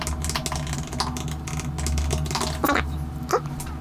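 Typing on a computer keyboard: a run of quick, faint keystrokes, with two louder clicks late on.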